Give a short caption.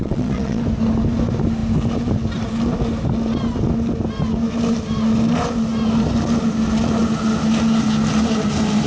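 Twin 350 hp Yanmar diesel engines of a 40-foot Sunseeker offshore powerboat running at high speed: a steady engine drone over the rush of water, with wind on the microphone.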